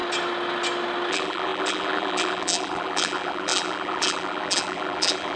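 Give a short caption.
Horizontal boring mill starting up and running with a steady gear whine, its spindle turning a fly cutter.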